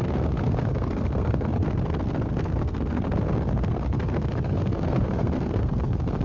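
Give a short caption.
Helicopter in flight heard from inside the cabin: a loud, steady drone of engine and rotor with no letup.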